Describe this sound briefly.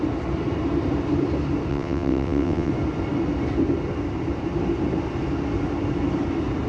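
Tokyo Metro 6000 series electric commuter train heard from inside the car as it pulls away and runs: a steady rumble of wheels on the track with a held hum from the traction motors, rising slightly in pitch early on as it accelerates.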